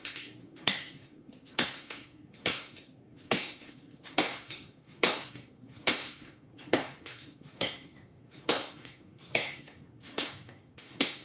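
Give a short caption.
Thrown playing cards striking foam targets on a wall, one after another.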